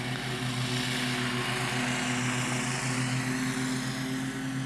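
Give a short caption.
Steady low mechanical hum of a small motor.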